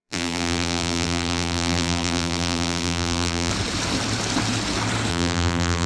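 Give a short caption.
Water feature running: jets bubbling and splashing steadily in a shallow pool at the foot of a tiled wall, with a steady low hum underneath.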